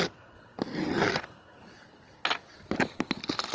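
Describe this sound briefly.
Cardboard parts box and plastic wrap being handled.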